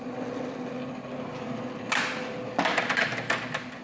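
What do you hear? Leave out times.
A roller-shutter motor from 3T-MOTORS hums steadily while it drives the shutter, and the slats click and clatter.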